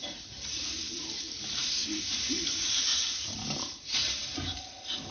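Film soundtrack: apes grunting and hooting amid a steady rustle of tall grass, with a sudden loud sound about four seconds in.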